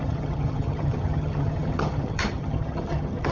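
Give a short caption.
Pork pieces simmering in liquid in a wok, a steady bubbling hiss.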